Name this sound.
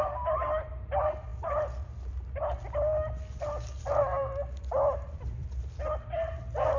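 beagle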